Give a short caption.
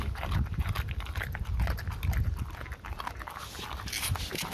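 Dog mouthing and chewing a raw gilt-head bream, with many small wet clicks and crunches.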